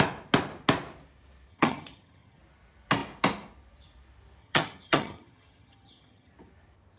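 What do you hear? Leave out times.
Round wooden mallet striking the wooden handle of a carving chisel driven into a wooden panel: sharp knocks in quick clusters of two or three.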